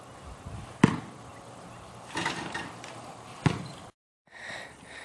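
A basketball hitting something hard twice: a sharp thud about half a second in, then another just before three and a half seconds in. The sound cuts out briefly soon after the second hit.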